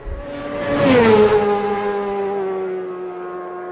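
Racing motorcycle passing at high speed. Its engine note builds to a loud peak about a second in, drops sharply in pitch as it goes by, then carries on lower and fades.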